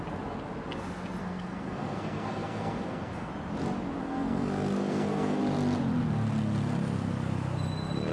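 City street traffic: a motor vehicle passes close by, getting louder from about three and a half seconds in, its engine note falling in pitch as it goes. Near the end there is a short rise and fall in pitch.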